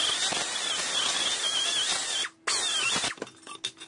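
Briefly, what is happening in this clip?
Right-angle die grinder with a small sanding pad running at high speed against a bare pressed-steel toy truck panel, a steady high-pitched hiss and whine that stops and starts several times in short breaks.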